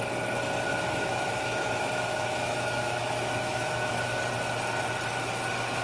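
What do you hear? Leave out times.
Motor-driven, belt-driven dough roller running steadily as dough is fed through its rollers: an even mechanical hum with a steady whine.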